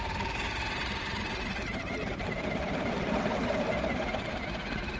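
RC crawler truck's electric motor and gearbox whining steadily as it climbs a steep asphalt bank, getting a little louder about midway through.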